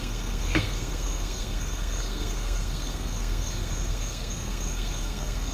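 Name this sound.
insects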